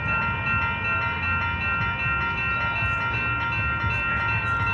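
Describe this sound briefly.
Railroad grade-crossing bell ringing steadily over the low rumble of freight cars rolling slowly through the crossing.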